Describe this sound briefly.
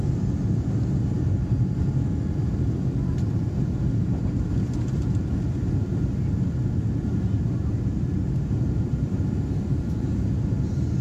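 Jet airliner cabin noise during takeoff and climb-out: a loud, steady, deep rumble of the engines at takeoff power and the rushing air.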